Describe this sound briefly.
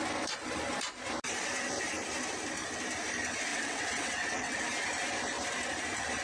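Woodworking machinery running with a steady mechanical noise.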